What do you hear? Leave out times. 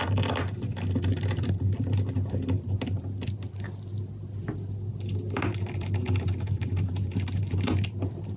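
Small precision screwdriver driving screws into the bottom cover of a Lenovo Y700 laptop: quiet ticking and scraping of the bit and screw threads.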